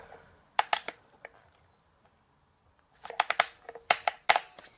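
Sharp clicking from a 1/5-scale RC truck's front differential as its driveshaft is turned by hand: two clicks about a second in, then a quick run of clicks from about three seconds in. The front diff has let go.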